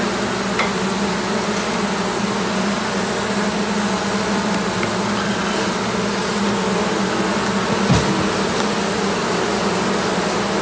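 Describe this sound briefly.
A honeybee swarm buzzing in a steady, even hum.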